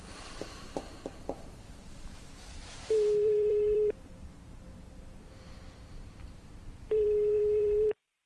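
Telephone ringback tone on a phone call, the line ringing at the other end: a steady beep about a second long, heard twice about four seconds apart, after a few soft clicks. It cuts off suddenly just after the second beep.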